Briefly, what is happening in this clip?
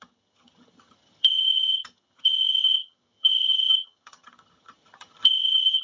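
System Sensor SpectrAlert H12/24 first-generation fire alarm horn sounding in a temporal-three pattern.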